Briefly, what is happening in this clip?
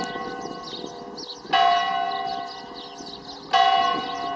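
The church bell of Nossa Senhora da Nazaré tolling.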